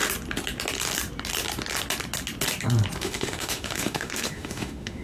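A shiny foil blind-bag packet being crinkled and torn open by hand: a dense run of rapid crackles that stops about four and a half seconds in.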